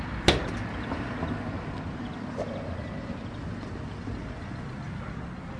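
Steady low rumble of outdoor background noise, like distant traffic, with one sharp crack about half a second in and a fainter knock near the middle.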